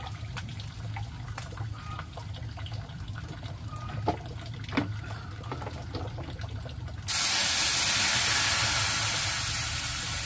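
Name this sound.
pan sizzling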